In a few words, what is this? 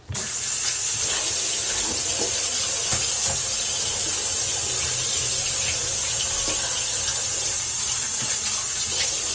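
sink tap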